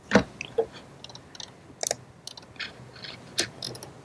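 A quiet room broken by a dozen or so faint, short clicks and smacks at irregular intervals, one every half second or so.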